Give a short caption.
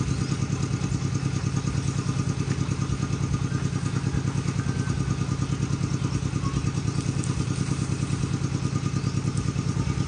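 An engine idling steadily: a low, even hum that does not change, with a few faint clicks.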